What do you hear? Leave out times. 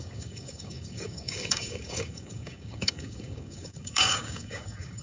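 Scattered small clicks and taps.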